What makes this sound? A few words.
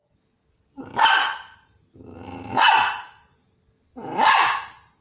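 dog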